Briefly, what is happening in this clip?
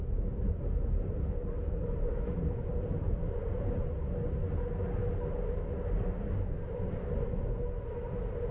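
Seoul Subway Line 2 train running, heard from inside the carriage.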